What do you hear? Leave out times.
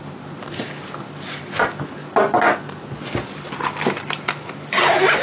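Zipper of a small zippered lens carrying case being pulled in a few short zip strokes, with scattered clicks and taps of small items being handled and set down on a table.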